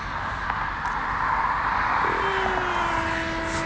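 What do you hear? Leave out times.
A rising rush of passing-traffic noise.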